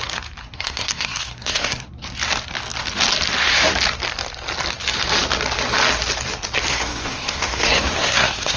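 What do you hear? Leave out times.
Clear plastic sleeve crinkling and rustling in irregular bursts as a rolled diamond-painting canvas is slid back into it and handled.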